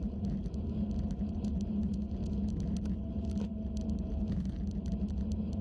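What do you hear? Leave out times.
Wind and road rumble on a bicycle-mounted GoPro while riding on a paved path, sped up: a steady loud rumble peppered with frequent small knocks and rattles from bumps.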